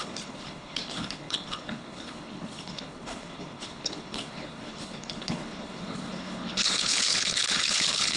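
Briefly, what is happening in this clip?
Close-up mouth sounds of chewing and crunching crisp raw young winged beans.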